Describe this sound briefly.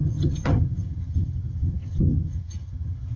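A few sharp clicks and knocks from hands working a chrome Moen shower valve handle, its set screw just tightened and the handle being checked for play, over low handling rumble.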